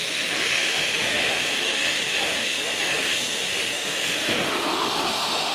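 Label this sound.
brazing torch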